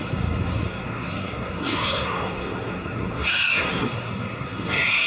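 Domestic cat meowing three times in long, drawn-out calls that bend in pitch, starting about one and a half seconds in; the last call is the loudest.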